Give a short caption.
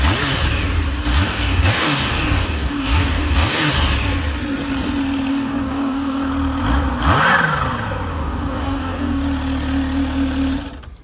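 Kawasaki Z H2's supercharged inline-four idling steadily.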